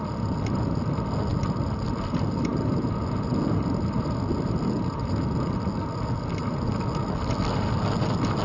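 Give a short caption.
Steady rumble of wind and road vibration from a bicycle in motion, picked up by a handlebar-mounted GoPro Hero 2.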